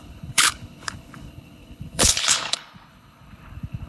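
Suppressed AR-style rifle, fitted with a Dead Air Nomad suppressor, firing a string of shots over about three seconds, the loudest report about two seconds in.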